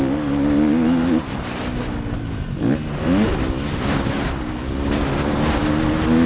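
Motocross bike engine at high revs. It drops off throttle about a second in, revs up quickly twice in the middle, and then holds high revs again, climbing near the end.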